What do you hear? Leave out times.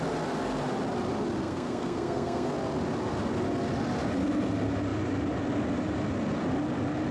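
A field of IMCA Modified dirt-track race cars racing as a pack, their V8 engines blending into a loud, continuous drone whose pitch rises and falls as cars pass.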